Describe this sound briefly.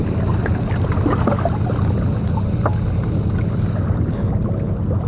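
Steady low engine drone with wind on the microphone, broken by a few sharp clicks.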